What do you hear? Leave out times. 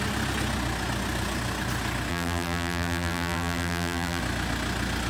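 Case Super M Series 2 backhoe loader's diesel engine running as the machine is driven.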